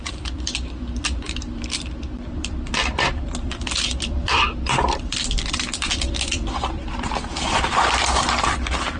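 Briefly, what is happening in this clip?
Scratching and rubbing of pen and marker strokes on journal paper, with paper handling.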